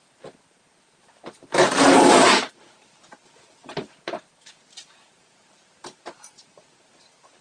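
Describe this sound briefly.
Old carpet and its backing being torn up from a floor by hand: bursts of ripping and crackling as the covering pulls loose.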